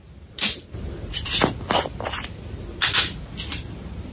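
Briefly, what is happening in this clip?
Small plastic paint pot being opened and handled.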